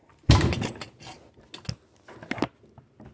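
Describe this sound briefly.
Handling noise from a phone being moved and covered.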